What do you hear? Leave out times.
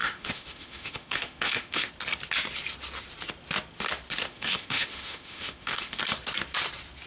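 Deck of oracle cards being shuffled by hand.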